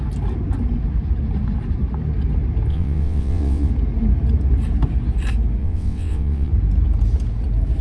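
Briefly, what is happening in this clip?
Someone eating in a car: scattered clicks and light clatter from a fork and food packaging over a steady low rumble.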